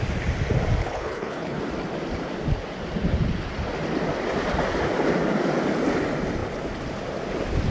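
Wind buffeting the microphone over sea waves washing against the concrete tetrapods of a seawall, with one sharp click just after the start.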